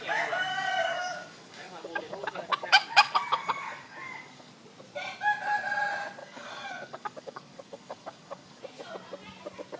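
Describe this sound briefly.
Junglefowl rooster crowing.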